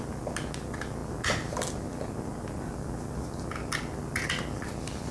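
A few small plastic clicks and taps from handling a fitness band and its magnetic charging cable, the sharpest about one and a half seconds in and a small cluster near the end, over faint room hiss.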